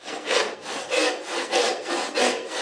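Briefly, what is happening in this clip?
Homemade Roubo frame saw resawing a board held upright in a vise.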